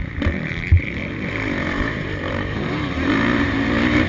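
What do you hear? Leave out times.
Kawasaki motocross bike engine revving up and falling back again and again as the rider accelerates out of turns and shuts off into them, with sharp knocks from the bike hitting ruts and bumps.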